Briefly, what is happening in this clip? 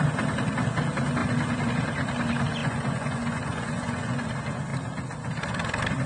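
Tractor diesel engine running steadily under load as it drives a tractor-mounted reaper cutting standing wheat.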